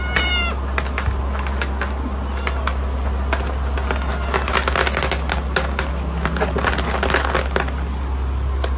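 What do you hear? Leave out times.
Cats meowing.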